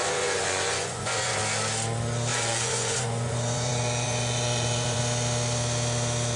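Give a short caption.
Truxor DM 5000's engine driving its hydraulic wood chipper. The engine pitch dips and recovers several times as branches are fed in, with stretches of loud shredding noise from the rotor.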